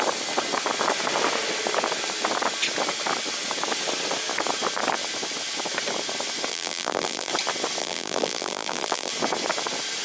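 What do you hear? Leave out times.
Irregular clicks, taps and rustles of hands working on a diesel fuel filter housing under the bonnet, wiping it down with a cloth.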